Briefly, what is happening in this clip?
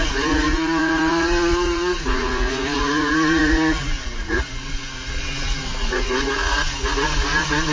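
Suzuki AX100's two-stroke single-cylinder engine under hard riding, its revs climbing and dropping again and again as the rider accelerates, shifts and backs off through the turns.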